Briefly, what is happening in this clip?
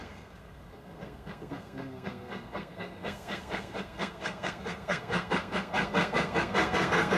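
FS Class 625 steam locomotive (a two-cylinder 2-6-0) working under steam with a steady, rhythmic chuff of exhaust beats. It grows steadily louder as the engine draws near and passes close by.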